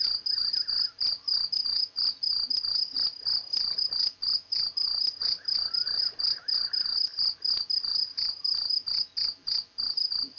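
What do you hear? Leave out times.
Chorus of crickets: a loud, continuous high trill with rapid pulsing.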